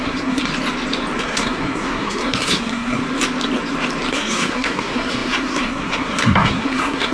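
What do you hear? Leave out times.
Close, quiet mouth sounds of chewing a mouthful of angel hair pasta eaten by hand, with many small wet clicks and smacks over a faint steady hum.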